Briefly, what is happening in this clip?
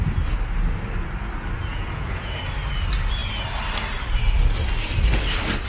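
Rustling and handling of nylon tent stuff sacks and a carry bag, in short scattered bursts, over a steady low rumble of wind on the microphone.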